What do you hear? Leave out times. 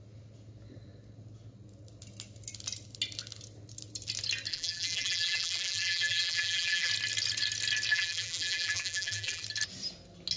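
Chopped onions sizzling in hot cooking oil in a non-stick kadai.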